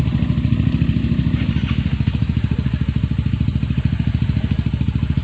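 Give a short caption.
Small single-cylinder motor scooter engine running steadily under throttle while the bike is walked and pushed through deep mud.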